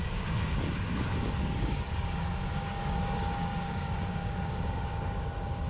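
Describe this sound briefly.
John Deere S680 combine harvester running as it cuts wheat and draws closer.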